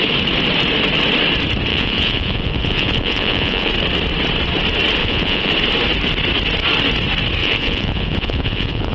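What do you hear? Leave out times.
Passenger train coach running into a station, heard from an open window: a steady rolling noise with a constant high hiss or squeal, and wind on the microphone.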